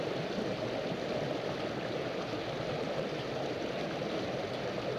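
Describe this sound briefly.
Shallow rocky hill stream rushing over stones, a loud, steady water noise.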